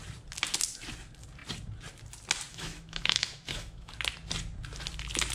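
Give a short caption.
Blue glitter slime being kneaded and squeezed by hand, giving off a dense run of crackling, popping clicks.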